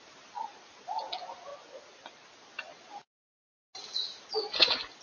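Great spotted woodpecker pecking at seed in a plastic feeder dish: a few separate sharp taps, with faint bird chirps around them. After a brief break come short high bird calls and one louder knock about four and a half seconds in.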